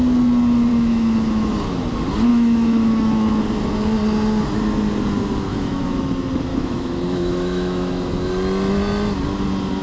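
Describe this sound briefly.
2003 Honda CB600F Hornet's inline-four with a Mivv X-Cone aftermarket exhaust, pulling hard through the gears. The pitch climbs, drops sharply at each gear change and climbs again, several times over, with wind noise underneath.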